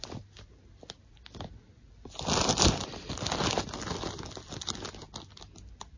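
Plastic wrapping around skeins of yarn crinkling and rustling as they are handled, loudest in a burst about two and a half seconds in, then scattered small crackles.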